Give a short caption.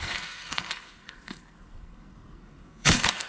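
Shotgun shots at flying doves.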